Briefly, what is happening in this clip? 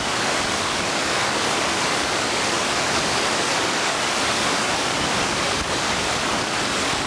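Steady rushing of whitewater breaking and churning through a concrete artificial whitewater channel.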